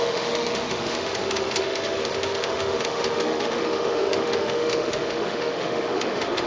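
OO gauge model tank wagons clicking sharply over the track several times a second as they roll past, over the steady drone of the Hattons Class 66's DCC diesel engine sound (SWD sound file on a LokSound decoder) playing through its EM2 speaker.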